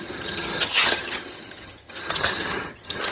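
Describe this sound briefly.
Packaging being unwrapped by hand: a protective wrap around a speaker rustling and crinkling in irregular bursts as it is pulled off, with adhesive tape tearing loose.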